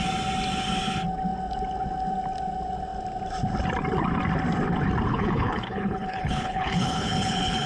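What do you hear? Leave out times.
Underwater sound picked up by a diver's camera: water rushing and gurgling past the housing, with a steady whine held throughout.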